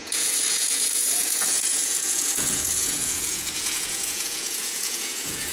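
Electric arc welding on a steel frame: the arc strikes about a third of a second in, then sizzles and crackles steadily.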